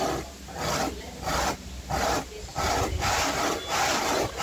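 Dry corn rubbed up and down a metal grater fixed to a wooden board, grating it into corn flour: a run of rhythmic rasping strokes, a little under two a second.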